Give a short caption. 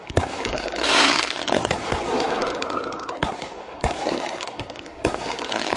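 Aerial fireworks going off in rapid succession, a dense string of sharp bangs and crackles.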